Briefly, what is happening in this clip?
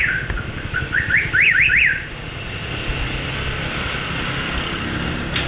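Steady low wind and road rumble from a bicycle ride through traffic.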